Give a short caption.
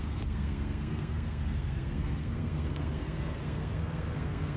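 Side-by-side UTV engine running under load as it crawls over rocks and through water, its pitch rising and falling with the throttle over a constant low rumble.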